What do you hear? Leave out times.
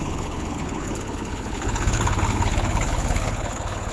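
Swaraj 960 FE tractor's diesel engine running under load while tilling a field.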